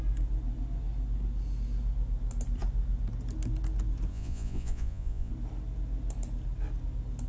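Keystrokes on a computer keyboard, scattered single taps and short quick runs, over a steady low hum.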